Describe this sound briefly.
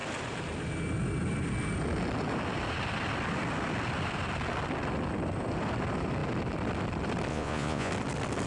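Wind noise on a skydiver's helmet camera.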